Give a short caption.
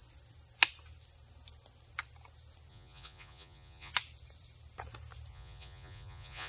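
A steady high-pitched drone of forest insects. Over it, three long breaths are blown into smouldering tinder to bring a campfire up to flame, with short pauses between them. Later come several sharp clicks.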